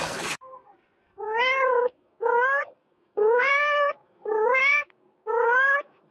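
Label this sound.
cat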